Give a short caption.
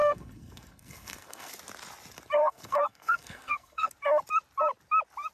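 Beagles barking on a rabbit track.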